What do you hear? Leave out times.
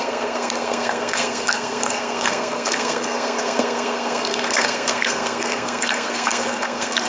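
A pug chewing and smacking on a piece of watermelon: a run of short, wet clicks and smacks, with a steady faint hum underneath.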